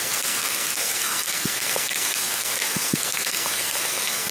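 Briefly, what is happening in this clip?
Wet snow falling on dry reeds and grasses.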